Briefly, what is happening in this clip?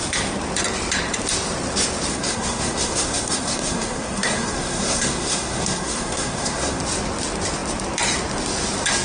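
Fried rice sizzling on a hot steel teppan griddle while two metal spatulas chop and turn it, clicking and scraping against the plate many times over a steady hiss.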